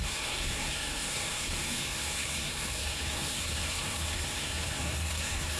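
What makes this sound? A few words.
toy motor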